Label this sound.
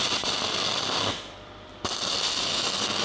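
welding arc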